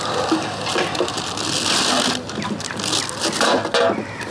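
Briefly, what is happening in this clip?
A plastic carrier bag rustling and crinkling on and off as hands rummage in it.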